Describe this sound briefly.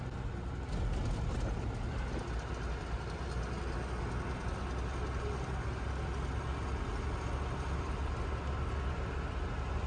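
Motor vehicle engine running steadily with road noise: a continuous low rumble.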